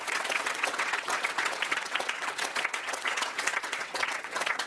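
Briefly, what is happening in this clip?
Audience applauding.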